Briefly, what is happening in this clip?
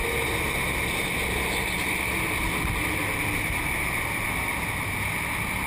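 Wind on the microphone over a steady low traffic rumble.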